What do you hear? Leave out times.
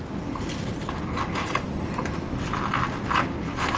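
Plastic bag of potting substrate crinkling and soil rustling as handfuls are scooped and pressed into the cells of a plastic seedling tray, in irregular bursts.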